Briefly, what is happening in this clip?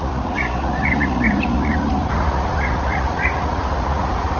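European bee-eaters giving short chirping calls, scattered and in quick runs of several, over a steady low rumble.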